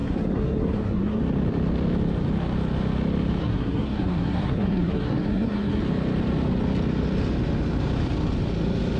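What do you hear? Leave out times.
Suzuki RM-Z450 four-stroke single-cylinder motocross bike being ridden, its engine running steadily under load.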